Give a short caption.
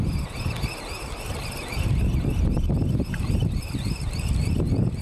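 Strong wind buffeting the microphone in uneven gusts.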